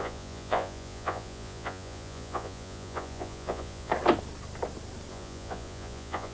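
Footsteps on a hard floor, sharp uneven steps at about two a second, with a steady low hum underneath.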